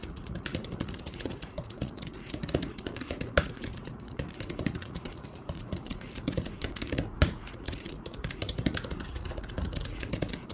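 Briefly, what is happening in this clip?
Typing on a Huawei Magnetic Keyboard, the tablet's attached physical keyboard.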